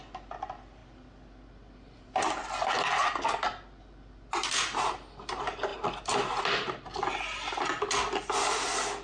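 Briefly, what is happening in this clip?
Fly rod sections being slid out of a cardboard box and set down on a wooden table: scraping, light clicks and clatter.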